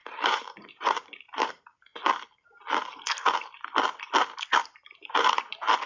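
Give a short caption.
Close-miked crunching of ice chunks coated in matcha powder as they are bitten and chewed.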